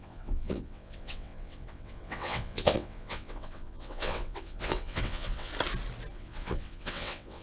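Plastic shrink wrap on a sealed trading-card hobby box being torn and crinkled by hand: an irregular run of crackles and tearing rasps, with sharper snaps about two and a half seconds in and near the end.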